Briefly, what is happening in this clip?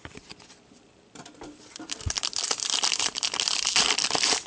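Foil wrapper of a hockey-card pack being torn open and crinkled by hand.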